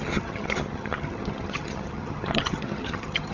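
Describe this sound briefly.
A person eating rice and chicken curry by hand, chewing close to the microphone, with many short sharp clicks scattered through.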